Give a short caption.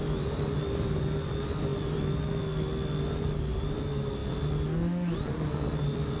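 Huanqi H899b quadcopter's motors and propellers buzzing right at the microphone, their pitch wavering up and down as the throttle shifts. Wind rumbles on the microphone underneath.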